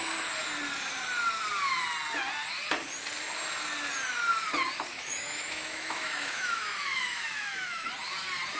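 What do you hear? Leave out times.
Hand drill with its universal motor converted to permanent-magnet DC, run from a 59 V DC e-bike charger, drilling into wood. The motor whine repeatedly dips and climbs back in pitch.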